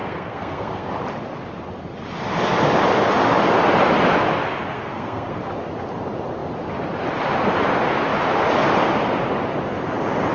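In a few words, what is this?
sea waves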